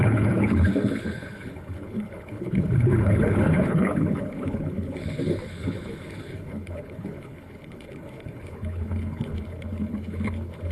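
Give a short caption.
Scuba diver's regulator breathing underwater.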